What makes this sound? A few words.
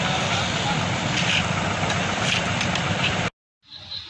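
outdoor ambience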